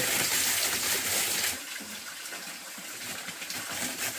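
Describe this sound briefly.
Steady rush of running water. Part way through it becomes quieter and thinner.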